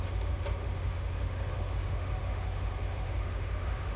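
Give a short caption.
The 8.1-litre gasoline V8 of a 2001 GMC C7500 dump truck idling steadily.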